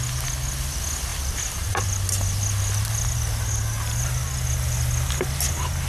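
Insects chirring steadily in a high, pulsing buzz, with two sharp clicks about one and a half and five seconds in, a knife knocking on a plastic cutting board while scoring raw chicken.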